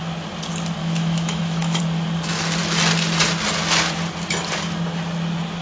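Crab shells clicking and cracking as the claws are snapped off by hand. About two and a half seconds in comes a second or two of water splashing in a steel bowl as the crab goes into the water. A steady low hum runs underneath.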